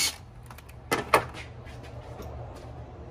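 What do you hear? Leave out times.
Tools being handled in a car's engine bay.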